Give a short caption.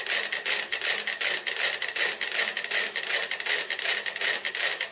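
About thirty mechanical metronomes ticking together on a swinging board, a dense clatter of ticks that are not yet in step. The shared board couples their pendulums, which pulls them toward ticking in unison.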